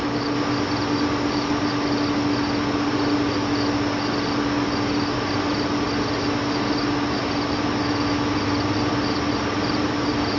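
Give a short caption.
Insects, likely crickets, chirping steadily in an even, rapid pulse rhythm over a steady low hum.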